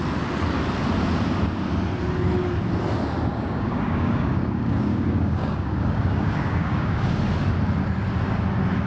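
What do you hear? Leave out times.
Steady highway traffic noise: tyres and engines of cars and motorcycles passing below.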